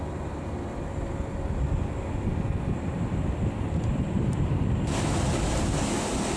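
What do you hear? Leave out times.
JR 115 series electric train rolling slowly past: a low rumble with a steady hum.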